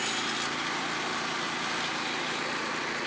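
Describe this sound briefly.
Frontier OS27 portable bandsaw mill's gasoline engine running at a steady speed while the band blade cuts through a wooden shingle block.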